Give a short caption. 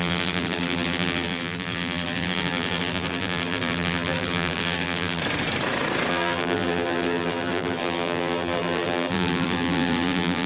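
Pneumatic rock drill hammering steadily into rock, a fast, continuous rattle of blows.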